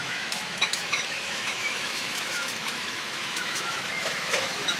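Busy roadside street noise: a steady hiss of passing traffic with scattered sharp clicks and knocks.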